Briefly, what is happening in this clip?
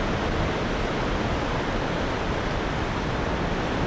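Steady wash of sea surf breaking on a sandy beach, with low wind rumble on the microphone.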